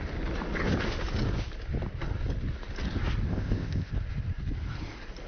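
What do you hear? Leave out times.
Wind buffeting the microphone of a mountain bike descending a dirt singletrack, over the steady rumble of knobby tyres on the trail and frequent rattles and knocks from the bike over bumps.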